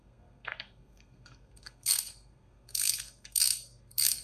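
Ratchet wrench clicking in short bursts as it is swung back and forth on an extension and spark plug socket, loosening the spark plugs. A few faint clicks at first, then four louder bursts in the second half.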